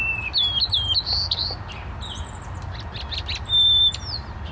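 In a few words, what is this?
songbird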